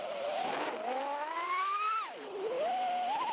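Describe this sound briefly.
Diatone GTR349 FPV quadcopter's brushless motors and propellers whining, heard from the camera strapped to the quad.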